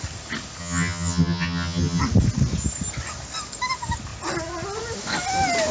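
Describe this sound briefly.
Puppies yipping and whining as they play-fight.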